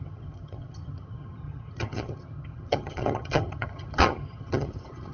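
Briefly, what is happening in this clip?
Keys jangling and clicking in a car's trunk lock.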